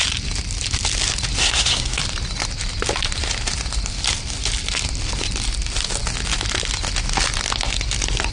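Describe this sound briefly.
Crinkling of a Pop Rocks candy packet handled and rubbed between the fingers close to the microphone, in irregular crackly swells with small clicks.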